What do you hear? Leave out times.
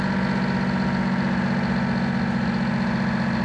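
Detroit Diesel 12V71TT, a twin-turbo two-stroke V12 diesel, idling steadily.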